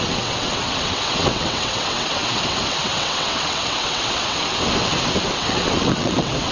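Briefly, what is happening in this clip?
A 55-metre waterfall roaring steadily as it pours down a rock face.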